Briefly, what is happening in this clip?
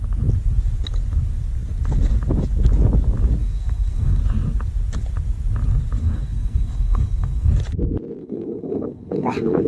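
Wind buffeting a handheld action camera's microphone in a steady low rumble, with scattered knocks and scrapes of hands and boots on granite as the climber scrambles up a steep rocky gully.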